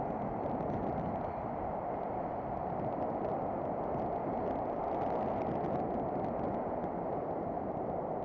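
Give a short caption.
Steady rushing noise of a bicycle in motion on a paved path: wind buffeting the bike-mounted camera's microphone over the hum of tyres rolling on concrete.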